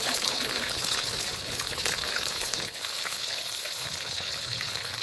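A whole chicken deep-frying in plenty of hot oil in an iron karahi: a faint, steady sizzle with fine crackling, easing slightly about halfway through.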